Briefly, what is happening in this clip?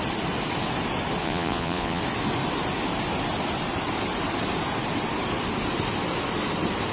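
Shallow river flowing over rocks: a steady rushing of water.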